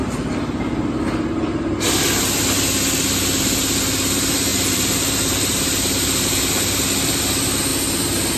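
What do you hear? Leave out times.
Steady hum and hiss of a laser cutting machine running.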